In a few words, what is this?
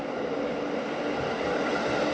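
train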